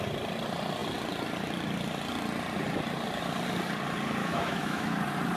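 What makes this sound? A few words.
lawn mower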